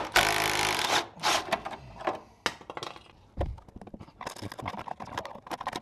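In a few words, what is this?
impact driver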